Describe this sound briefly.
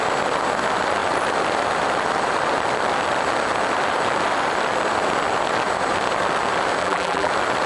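Steady rushing drone of an FPV Raptor 1600mm electric pusher plane in flight, its propeller and airflow heard through the onboard camera's microphone, with a thin steady high whine above it.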